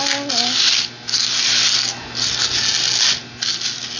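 A child sings the last few "la la" notes, then a metal ball chain rattles and rasps against the hard floor as it is gathered and laid out by hand.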